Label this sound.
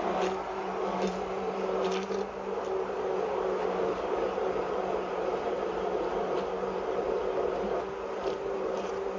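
immersion blender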